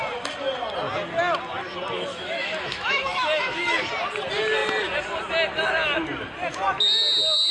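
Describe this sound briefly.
Players and spectators chattering and calling out over one another.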